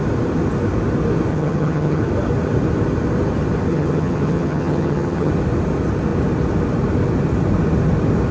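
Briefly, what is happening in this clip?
Steady rumble of an Airbus A320-200 airliner in flight, heard inside the cabin: engine and airflow noise.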